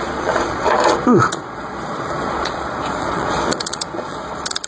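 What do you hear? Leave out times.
Ratchet wrench and socket tightening a transfer case check plug: irregular ratchet clicks with metal clinks and knocks from the tool.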